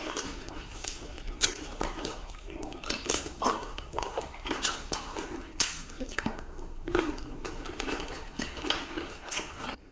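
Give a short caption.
Close-miked biting and chewing of fresh green and red grapes by two people: juicy mouth sounds with many small sharp clicks throughout.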